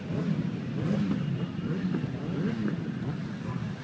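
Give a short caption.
Many motorcycle engines running as a column of bikes rolls past at walking pace, throttles blipped so the revs rise and fall again and again, overlapping one another.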